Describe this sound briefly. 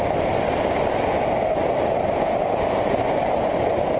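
Motorcycle engine running steadily at road speed, mixed with wind rush on the camera microphone.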